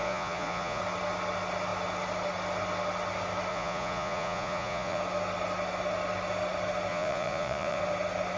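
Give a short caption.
Hair dryer running steadily with a constant whine while a wet kitten's fur is dried.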